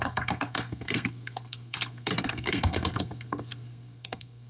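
Typing on a computer keyboard: a quick run of key clicks that thins out to a few scattered keystrokes near the end.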